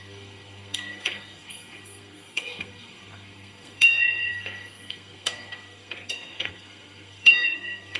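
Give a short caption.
Metal spoon clinking and scraping in a metal kadhai while onion pakoras fry in hot oil, with a steady sizzle underneath.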